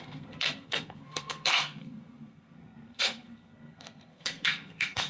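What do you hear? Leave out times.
A hand lighter being flicked repeatedly in attempts to light a firecracker fuse: about ten sharp clicks at irregular intervals, with a steady low hum underneath.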